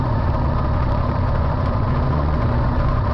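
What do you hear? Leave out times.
Motorcycle engine idling close by.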